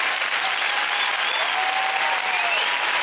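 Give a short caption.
Large studio audience applauding after a dance ends, dense steady clapping with scattered cheers and whoops over it.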